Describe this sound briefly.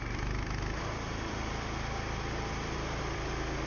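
An engine running steadily.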